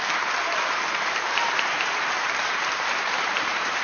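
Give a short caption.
Concert audience applauding.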